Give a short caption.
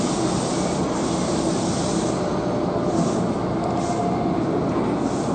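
Hanshin 1000 series electric train pulling into an underground station platform and slowing to a stop, with a steady rumble of wheels on the rails.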